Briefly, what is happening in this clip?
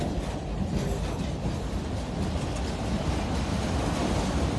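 Freight cars of a CSX train rolling past close by on street-running track.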